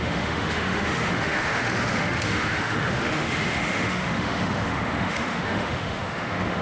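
Road traffic noise, with a vehicle passing that swells to its loudest about two seconds in and then settles into a steady hum.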